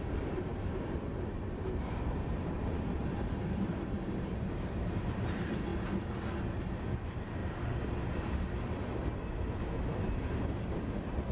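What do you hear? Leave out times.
Freight train cars (covered hoppers, a gondola and tank cars) rolling steadily past close by: a continuous rumble of steel wheels on rail, with irregular clicks and clacks of the wheels over the track.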